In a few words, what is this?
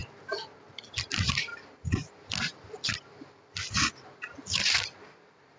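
cloth rustling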